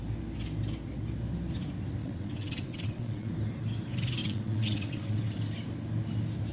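Saffron finches chirping in a few short bursts of quick, high repeated notes, spread through the clip, over a steady low hum.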